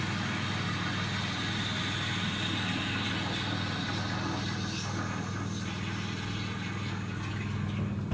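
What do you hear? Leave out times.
A 1970s Twyfords Classic low-level toilet cistern refilling after a flush.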